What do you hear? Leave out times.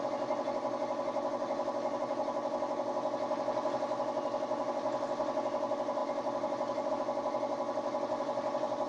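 Air compressor running steadily for the spray gun: a constant, unchanging machine hum with a fainter hiss above it.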